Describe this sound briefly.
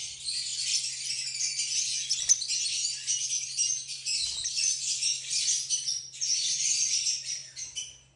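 A group of lovebirds chattering.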